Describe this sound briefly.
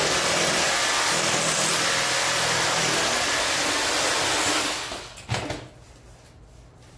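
Power saw cutting through PVC pipe.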